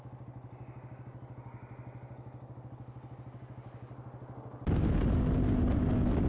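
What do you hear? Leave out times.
Motorcycle engine running at a steady, even pitch, fairly quiet.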